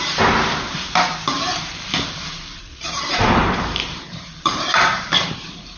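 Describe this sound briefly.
Diced potatoes frying in hot oil in a pan, sizzling, while a spoon stirs in the salt, scraping and clicking against the pan in repeated strokes.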